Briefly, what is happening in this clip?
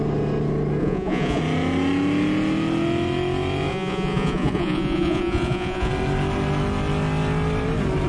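Camaro SS's 6.2-litre V8 at full throttle, heard from inside the cabin, starting after a brief silence. It climbs in pitch through each gear and drops back at each of several upshifts during a roll race against another car.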